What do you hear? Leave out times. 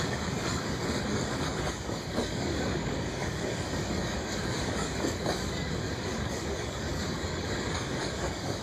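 Covered hopper cars of a freight grain train rolling past: a steady rumble of steel wheels on rail, with clickety-clack as the wheels pass over rail joints.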